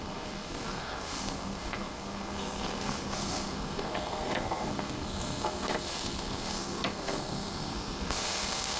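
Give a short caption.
Fish lula-kebabs on skewers sizzling over hot charcoal, with fat dripping from them onto the coals and a few sharp crackles.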